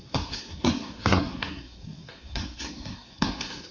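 A knife chopping a bar of dark chocolate with almonds on a plastic cutting board: a quick, uneven series of sharp chopping strikes, a few per second, in clusters of two or three.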